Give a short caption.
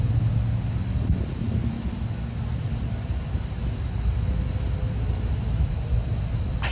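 Steady high-pitched insect chorus over a low rumble, with a couple of brief knocks.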